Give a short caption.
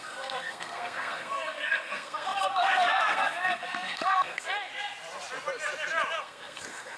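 Shouting voices of footballers and onlookers carrying across an open pitch in several bursts.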